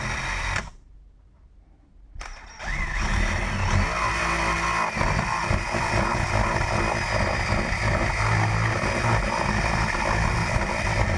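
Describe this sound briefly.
Power drill with a 10 mm twist bit boring through a hollow door.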